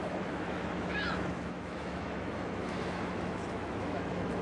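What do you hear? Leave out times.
Passing chemical tanker's machinery running with a steady low hum, over steady water and wind noise.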